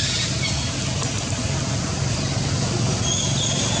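Low, steady hum of a motor vehicle engine running, slowly getting louder toward the end. A few faint clicks about a second in.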